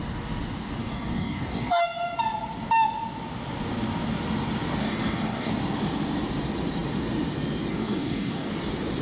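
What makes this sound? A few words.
freight train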